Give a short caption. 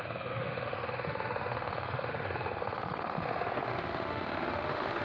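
Light helicopter with a two-blade main rotor flying low overhead.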